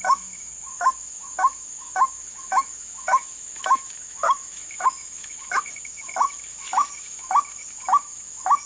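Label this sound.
waterhen call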